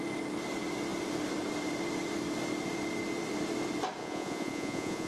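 Tapping machine cutting threads inside a steel rebar coupler sleeve: a steady machine whir with a steady high whine and a lower hum through it. A single sharp click comes about three and a half seconds in.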